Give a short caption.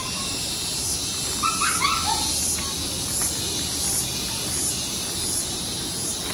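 Footsteps crunching steadily on a gravel path under a constant high insect drone.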